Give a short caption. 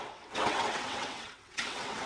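Hand trowel working render on a wall.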